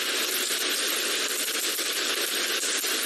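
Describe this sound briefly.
Rain ambience track: steady rain with many small drop ticks scattered through it.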